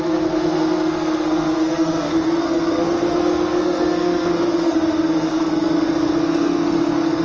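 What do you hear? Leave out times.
Drone's motors and propellers whining steadily as it flies, heard from its on-board camera.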